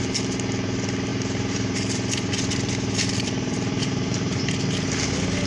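An engine idling steadily, with a few short clicks about half a second in and around two and a half seconds in.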